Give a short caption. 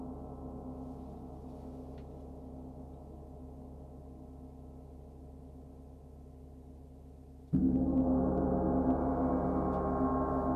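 Large hanging gongs played with soft mallets.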